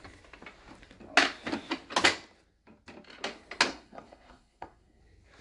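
Hard plastic clicks and knocks from the on-board hose and extension wand of a Dirt Devil Featherlite upright vacuum being handled. They come in two clusters, about one and a half seconds in and again about three and a half seconds in.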